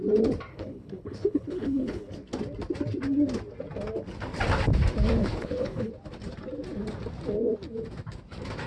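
Racing pigeons cooing repeatedly in a loft, with scattered small clicks and one loud knock about halfway through.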